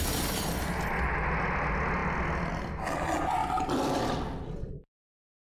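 Cinematic sound-design rumble: a loud hit at the start, then a dense, rough roar with a steady low hum, which cuts off suddenly about five seconds in.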